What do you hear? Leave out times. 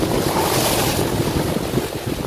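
Steady rushing noise of wind or moving air on the microphone.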